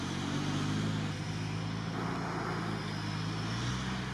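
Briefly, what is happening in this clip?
Nissan Patrol off-roader's engine revving up and down unevenly as it pushes through deep, water-filled mud ruts, with tyres churning through the mud. It grows louder as it comes closer.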